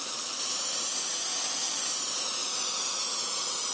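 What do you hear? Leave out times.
Hand-held propane torch, fed by a hose from a gas cylinder, burning with a steady hiss as it is used to flame-char timber posts.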